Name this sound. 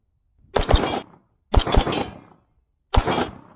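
gunshot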